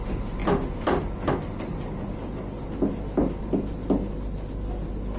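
Oiled hands pressing and patting pizza dough flat on a wooden tabletop: soft dull pats, three about half a second in and four more around the middle, over a faint low hum.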